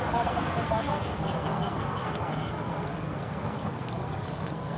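Steady outdoor background noise beside still water, with a run of faint high chirps in the first two seconds.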